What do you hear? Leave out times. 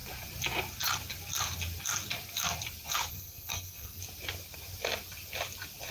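Close-mic eating sounds.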